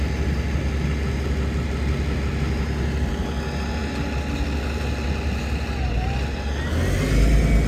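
Bus engines running steadily at a stop. About six and a half seconds in, a louder low rumble swells with a whine that rises and then falls as a vehicle moves off.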